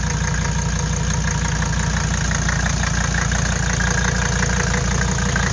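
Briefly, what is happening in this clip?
Mercedes-Benz 300D five-cylinder turbo diesel running at idle.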